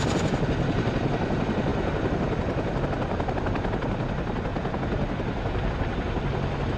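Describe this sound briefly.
AH-64 Apache attack helicopters running on the ground with rotors turning: a loud, fast rotor chop over a steady high turbine whine.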